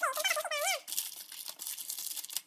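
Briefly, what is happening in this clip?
Aluminium foil crinkling and rustling as it is folded and crimped by hand into a tray.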